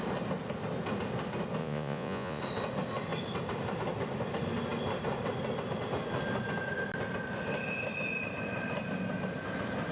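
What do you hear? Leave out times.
Freight train tank cars rolling across a steel truss bridge: a steady, loud rumble of wheels on rail.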